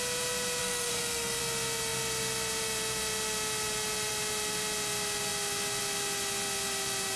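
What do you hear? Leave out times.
Cirrus SR22's six-cylinder engine and propeller at idle in the cockpit, a steady drone whose pitch slowly falls as the airplane slows on landing, over a constant electrical hiss and whine.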